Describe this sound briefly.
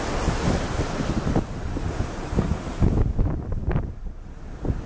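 Wind gusting on the microphone over the wash of the open sea, the noise rising and falling.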